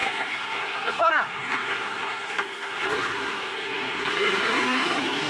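Suzuki Samurai's swapped-in Mitsubishi 6G72 3.0 L V6 engine running under load as the 4x4 climbs a rocky rut. Its revs rise steadily from a little past the middle.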